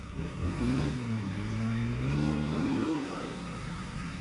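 Hero Splendor motorcycle's small single-cylinder four-stroke engine revving under throttle: the pitch climbs about a second in, holds high for a couple of seconds, then falls away near the end as the throttle is eased off.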